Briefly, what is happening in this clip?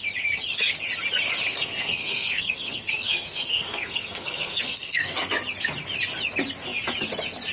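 A flock of young fowl chirping constantly, many high peeping calls overlapping.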